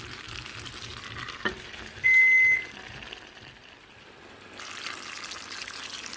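Vegetable tajines simmering in clay pots, a faint steady bubbling. About 1.4 s in comes a sharp click as the clay lid is set back on, then a single short, high, steady tone, like a beep, lasting about half a second.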